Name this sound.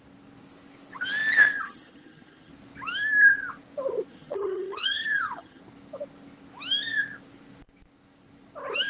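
kitten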